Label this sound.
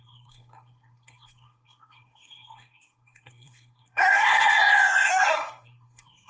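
rooster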